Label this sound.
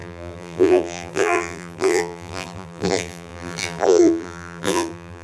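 child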